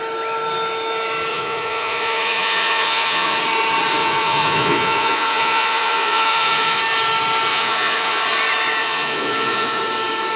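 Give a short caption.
The small motor and propeller of an RC model paramotor whining steadily in flight.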